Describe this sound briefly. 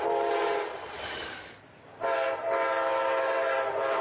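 Diesel locomotive's multi-chime air horn sounding a chord in separate blasts.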